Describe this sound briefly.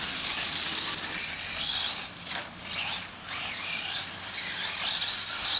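Radio-controlled short-course truck running on a dirt track: a high-pitched whine that rises and falls in pitch as it speeds up and slows, cutting out briefly several times.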